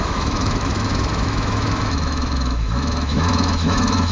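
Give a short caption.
Turbocharged 1994 Mazda Miata's 1.8-litre four-cylinder engine and exhaust, driving at low speed with road and wind noise.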